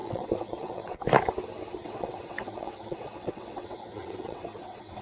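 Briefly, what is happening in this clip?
Garden pond water trickling and splashing as an even hiss.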